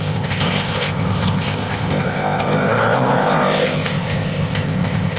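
Turbocharged engine of a Formula Offroad hillclimb buggy working hard up a steep sand slope, its note rising and getting louder about two and a half seconds in and dropping back just after four. The turbo muffles the engine to a smooth hiss.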